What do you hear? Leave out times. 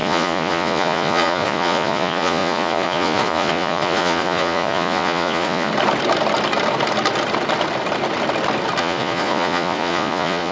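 Steady rain, a continuous hiss of falling water with a dense, rapid ticking of individual drops.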